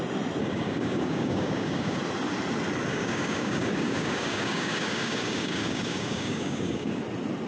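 Pacific surf breaking and washing up the beach, a steady rushing that swells about halfway through.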